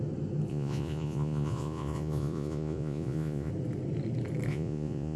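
Hot water poured from a kettle into a mug with a tea bag and spoon in it, over a steady low rumble. A few sharp knocks near the end.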